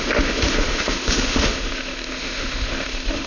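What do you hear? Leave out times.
2018 Norco Range mountain bike riding over rocky dirt and sandstone singletrack: steady tyre noise with the bike rattling and knocking over bumps, and a steady low hum underneath.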